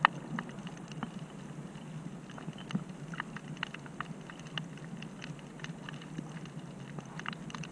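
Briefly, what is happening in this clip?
Water heard through an underwater camera.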